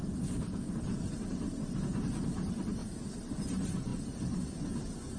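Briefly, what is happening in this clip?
Steady low rumble of a vehicle's engine and road noise heard from inside the cab.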